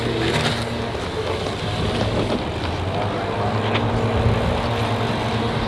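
A low, steady engine hum with small shifts in pitch.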